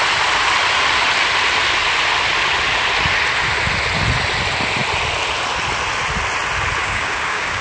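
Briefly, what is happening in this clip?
Floodwater from Sombreretillo Creek running over a low-water road crossing after heavy rain: a steady rushing of water.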